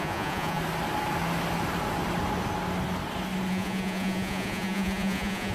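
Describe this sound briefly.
Nissan Patrol Y60 cruising at motorway speed through a road tunnel, heard from inside the cabin: steady engine, tyre and road noise.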